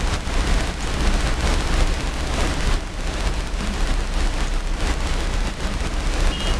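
Steady loud hiss with a low electrical hum from an open microphone's noise floor.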